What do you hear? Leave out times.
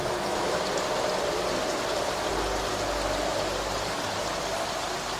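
Small rocky forest stream flowing over stones: a steady, even rush of running water.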